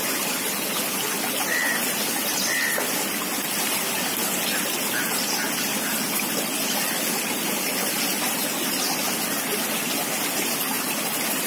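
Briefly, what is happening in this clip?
Steady faint outdoor background hiss with a few short, faint bird chirps scattered through it.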